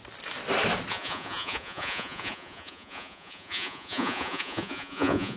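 Irregular metal clicks, clinks and scrapes of hand tools working the caliper mounting bolt on a car's rear brake caliper bracket, with a brief squeak about four and a half seconds in.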